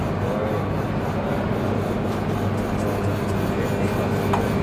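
Steady indoor hall ambience: a constant wash of background noise and low hum with faint, distant voices.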